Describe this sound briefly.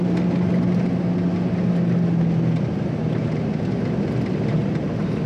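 Cabin noise inside a 2002 Jeep Wrangler TJ driving on a snow-covered road: a steady low engine drone that swells and fades in stretches over a constant haze of tyre and wind noise.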